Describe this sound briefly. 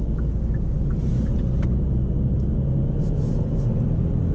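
Kia XCeed 1.6 CRDi four-cylinder turbodiesel running under way, heard from inside the cabin with steady road noise. Its pitch rises and falls a few times.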